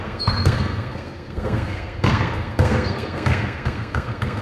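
Basketballs bouncing repeatedly on a hardwood gym floor as players dribble, with a couple of short high squeaks among the bounces.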